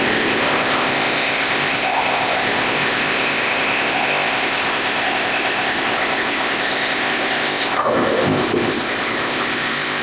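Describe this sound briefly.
Chiun Fong CBL-1150H automatic hydraulic back-knife wood turning lathe running and turning solid wood: a loud, steady machine noise with a humming drone, broken by a few sharp knocks.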